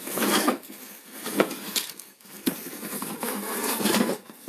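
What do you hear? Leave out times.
Plastic packaging bags and a cardboard box crinkling and rustling in irregular bursts as fan parts are pulled out of the box.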